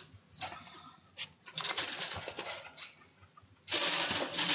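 Chinchillas scuffling in a dust-bath pan and wood-shaving bedding: a few short bursts of rustling, the loudest about four seconds in.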